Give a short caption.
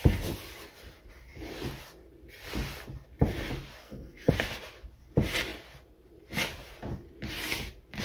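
Hands rubbing and squeezing damp bath bomb powder in a plastic bowl, blending in the oils.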